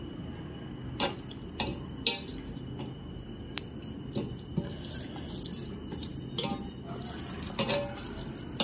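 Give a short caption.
Close-miked eating sounds, faint: scattered wet clicks and smacks of mouth and chewing, with fingers squishing pulao on a plate, over a steady low hiss.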